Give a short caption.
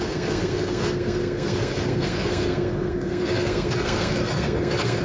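Kitchen cooking sounds: a steady appliance hum with an even hiss, over scattered knocks and clatter of cookware and utensils.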